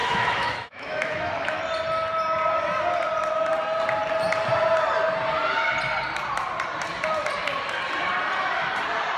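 Basketball game sound in a gym: a ball bouncing on the hardwood court under the voices and shouts of players and spectators. A brief dropout about half a second in.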